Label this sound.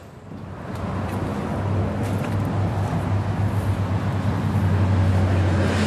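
motor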